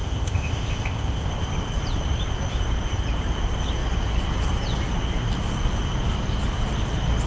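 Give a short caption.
Steady, high-pitched drone of insects in the trees, with a few faint short bird chirps over a low background rumble.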